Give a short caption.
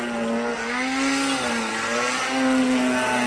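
Gasoline engine and propeller of a radio-controlled aerobatic model airplane flying overhead, a steady high-throttle drone.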